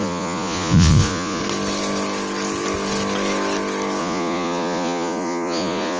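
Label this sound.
sprayer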